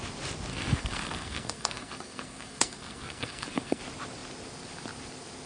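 Blue painter's tape being peeled off the edge of a cured epoxy tabletop, the thin epoxy film on it breaking away with faint crinkling and scattered small clicks, the sharpest about two and a half seconds in.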